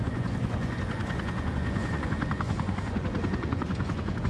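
Steady low mechanical drone with a fast, even pulsing, like an engine or rotor running without a break.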